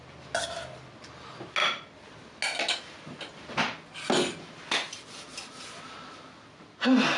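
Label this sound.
mixing bowl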